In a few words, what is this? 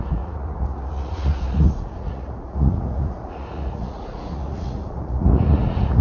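wind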